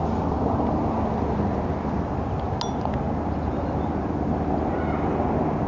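Steady outdoor riverbank background noise, broken by a sharp click about two and a half seconds in and a fainter click just after. Faint bird calls come near the end.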